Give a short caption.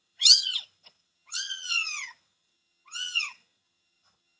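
Newborn kitten mewing over and over after being taken from its mother.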